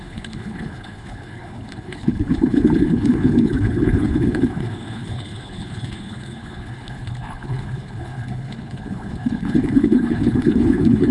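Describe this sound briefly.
Scuba regulator breathing underwater.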